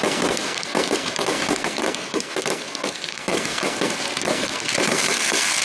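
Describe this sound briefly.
Fireworks display: a rapid, unbroken barrage of bangs and crackling bursts.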